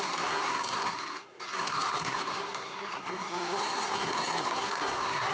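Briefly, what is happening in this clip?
Hollowing tool cutting inside a spinning red oak vessel on a wood lathe.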